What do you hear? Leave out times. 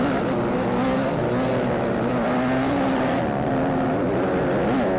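Several trail motorcycles running together, their engines revving up and down at different pitches.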